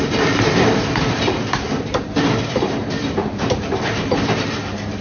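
Butcher's cleaver chopping goat meat on a wooden stump block, a series of knocks roughly one or two a second over a steady background din.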